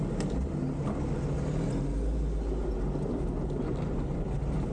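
Toyota 4x4 driving off-road: a steady, loud low engine and drivetrain rumble with a few short knocks and rattles.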